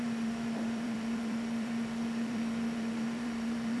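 A steady low hum, a single unchanging tone, over faint hiss.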